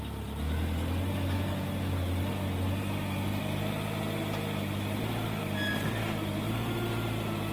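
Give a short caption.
An engine running steadily at low revs.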